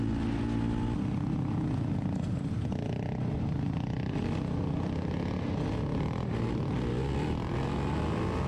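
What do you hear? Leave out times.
450cc four-stroke single-cylinder outlaw kart engine at racing speed, heard onboard.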